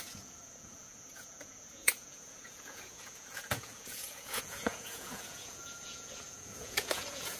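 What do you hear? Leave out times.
Insects trilling in one steady high tone, with scattered sharp clicks.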